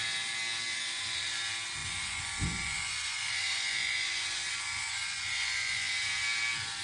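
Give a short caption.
Philips OneBlade electric shaver running with a steady buzzing whine as it is drawn over shaving gel on the neck, with a few faint knocks of the shaver against the skin.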